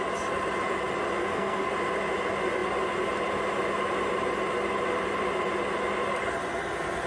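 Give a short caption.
Remington hand-held hair dryer running on its low heat setting: a steady rush of air with a faint steady whine from the motor and fan.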